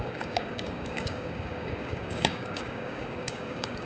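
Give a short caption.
Mother dog and puppy mouthing and licking each other: soft wet chewing and licking noises with scattered small clicks.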